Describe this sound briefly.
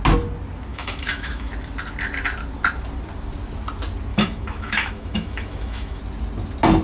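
Eggs being cracked one after another over a frying pan.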